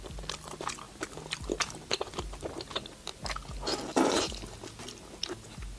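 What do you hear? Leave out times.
Close-miked eating: biting into and chewing a slab of braised pork belly.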